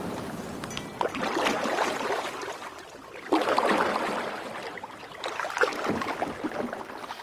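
Small waves lapping at a lake shore: a wash of water that swells and fades about every two seconds, with little splashes.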